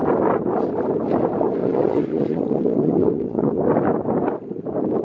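Shallow muddy water splashing and sloshing in irregular surges as people wade through it and grope in it by hand.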